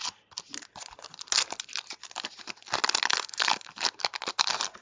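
Foil wrapper of a Digimon booster pack crinkling and tearing as it is opened by hand: a run of sharp crackles, loudest from about the middle to near the end.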